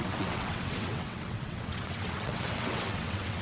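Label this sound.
ocean waves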